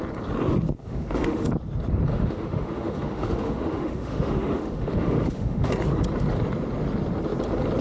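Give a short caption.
Wind rushing over a helmet-mounted action camera's microphone, mixed with the rumble of a mountain bike's knobby tyres rolling fast over packed dirt trail. The noise runs on unbroken apart from several brief dips.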